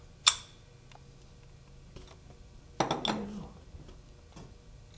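Parts of a test head being handled on a metal bench plate: a sharp clink under half a second in and a short clatter about two and a half seconds in, with faint ticks of parts being moved in between.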